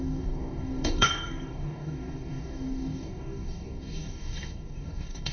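Stainless steel kitchen vessels clinking: two sharp metallic clinks about a second in, the second louder and ringing briefly, then a few faint knocks. A steady low hum runs underneath.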